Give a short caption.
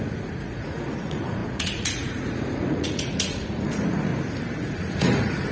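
Packing tape on a cardboard box being cut with a knife and pulled away: a few short, sharp scrapes and rips.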